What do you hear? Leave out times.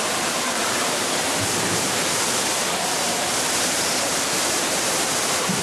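Steady loud rushing of water in an indoor swimming pool hall, starting abruptly.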